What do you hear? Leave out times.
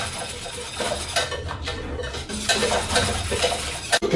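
Wire whisk beating thick chickpea-flour batter in a glass saucepan, its metal wires clicking quickly and repeatedly against the pot as the batter cooks and thickens.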